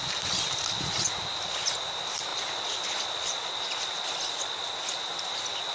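Footsteps on a sandy trail, faint and fading in the first second or so as the walkers move off. Scattered sharp ticks continue over a steady high-pitched whine and hiss.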